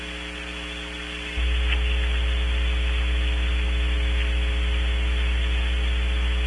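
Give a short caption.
Steady electrical mains hum with a hiss, picked up by a wildlife nest camera's audio feed.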